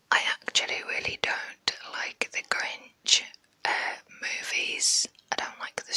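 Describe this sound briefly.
A woman whispering close into a small clip-on microphone, talking steadily with a few short pauses.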